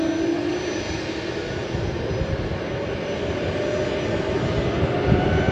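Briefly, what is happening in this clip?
Aircraft engines whining.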